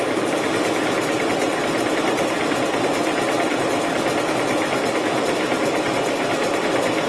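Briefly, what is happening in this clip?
5 inch gauge GWR 14XX model steam locomotive running free on roller stands.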